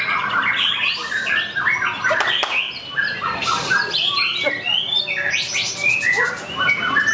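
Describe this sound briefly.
White-rumped shamas singing in a songbird contest: a loud, continuous stream of varied whistles, rising and falling sweeps, trills and harsh chattering notes, several birds overlapping.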